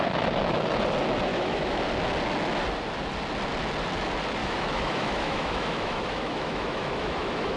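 Falcon 9 rocket lifting off, its nine first-stage Merlin engines firing at full thrust: a dense, steady rumble of exhaust noise. It is loudest just after liftoff and eases a little about two and a half seconds in as the rocket climbs away.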